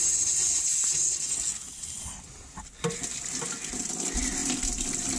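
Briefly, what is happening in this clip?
Water from a garden-hose spray nozzle blasting into the drain-plug hole of a 5.9 Magnum V8 engine block, flushing rust and deposits out of the cooling passages.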